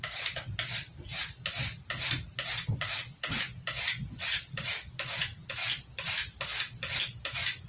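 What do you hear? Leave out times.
Knife blade stroked over and over across a coarse-grit metal sharpening plate.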